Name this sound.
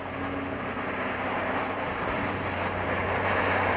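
excavator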